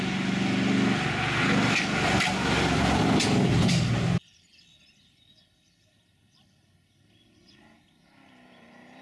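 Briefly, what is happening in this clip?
Triumph TR7 V8 rally car's V8 engine driven hard as it approaches, its note rising through the gears.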